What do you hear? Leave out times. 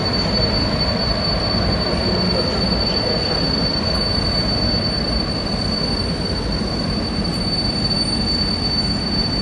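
EP07-class electric locomotive with its passenger train rolling slowly into the station, wheels giving a steady high-pitched squeal over a low rumble.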